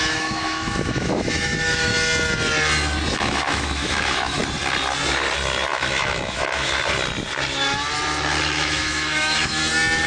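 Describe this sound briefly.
Electric 700-size RC helicopter (Assault 700 DFC kit, Align motor on a 12S lipo) in flight: the whine of its motor and main rotor runs on continuously. Its several tones keep sliding up and down in pitch as the helicopter swings about the sky.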